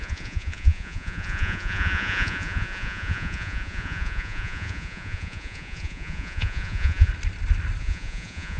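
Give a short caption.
Wind rumbling on an action camera's microphone during a ski run, with skis hissing and scraping over groomed, packed snow.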